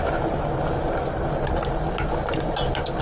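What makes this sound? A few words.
boiling pot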